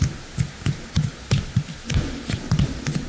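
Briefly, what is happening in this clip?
Youkai kemuri toy: fingertips coated with its sticky resin are pressed together and pulled apart again and again right at a binaural dummy head's ear.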